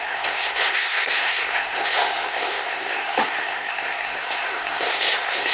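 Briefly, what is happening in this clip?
Masking tape being handled and peeled from a pine board panel by hand: quiet, irregular crackling rips, with a couple of light taps on the wood.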